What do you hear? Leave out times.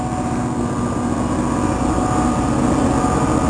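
Two EMD diesel road-switcher locomotives, a GP39-2 and a GP38-2, passing through a road grade crossing with their diesel engines running, over steady ringing from the crossing bells.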